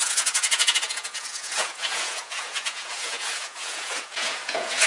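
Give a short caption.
A paintbrush scratching over wood in quick repeated strokes as a finish is brushed on.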